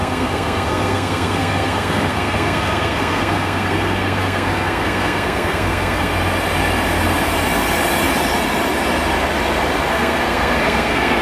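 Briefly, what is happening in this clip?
Transport for Wales passenger train running in along the platform and passing close by. There is a steady low rumble.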